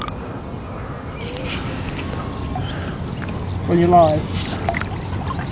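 Fixed-spool carp reel being wound in while playing a hooked carp: a whirring with a thin steady whine that cuts off suddenly less than half a second in. Then it is quiet, apart from a brief voice about four seconds in.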